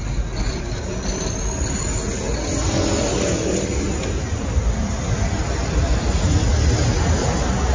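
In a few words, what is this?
traffic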